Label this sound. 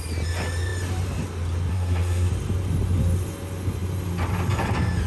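dump truck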